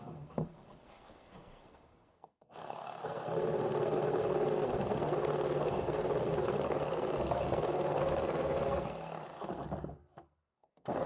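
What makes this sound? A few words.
jigsaw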